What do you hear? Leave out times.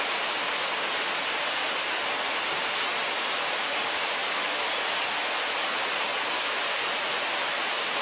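Steady hiss of running water.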